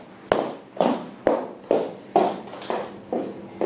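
Footsteps of someone walking briskly on a hard floor in hard-soled shoes: sharp clicking steps, about two a second.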